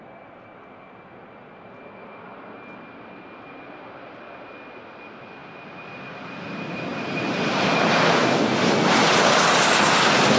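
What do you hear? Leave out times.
Embraer KC-390's twin turbofan engines in a passing flyby. The jet engine noise swells, with a thin high whine that fades as it builds.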